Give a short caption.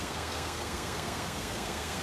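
Water rushing steadily down a log flume ride's steep drop chute.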